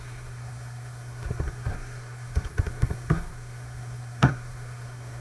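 Computer keyboard being typed on, faint: short runs of key clicks, then one louder single click about four and a half seconds in, over a steady low hum.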